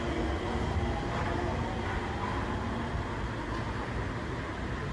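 Sengkang LRT train, a rubber-tyred Mitsubishi Crystal Mover, running, heard from inside the car. A steady rumble carries a low motor hum that fades out about halfway through, with a faint gliding whine above it.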